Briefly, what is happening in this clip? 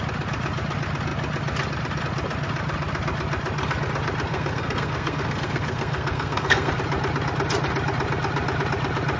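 Two-wheel walking tractor's single-cylinder diesel engine running steadily.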